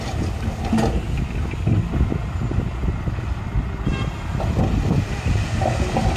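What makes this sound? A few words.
heavy machinery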